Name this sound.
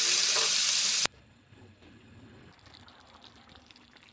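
frying food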